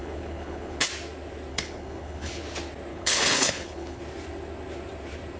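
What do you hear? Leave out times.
Stick (arc) welding on a steel bolt held in a vise.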